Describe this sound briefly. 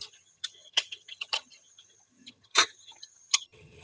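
Snails being sucked and slurped out of their shells by mouth, in short noisy bursts, with sharp clicks of shells knocking against each other and the bowl.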